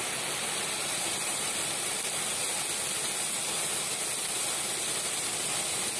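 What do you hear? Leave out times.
Rain falling steadily in a thunderstorm, an even, unbroken hiss.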